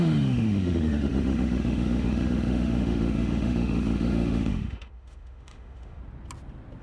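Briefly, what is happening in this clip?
Honda CBR600F4i's inline-four engine through a Coffman's shorty exhaust.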